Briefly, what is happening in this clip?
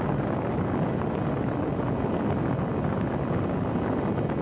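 Steady wind rush and the drone of a Mini Talon's electric pusher motor and propeller in cruising flight, picked up by the plane's onboard camera microphone, with a thin steady high whine over it.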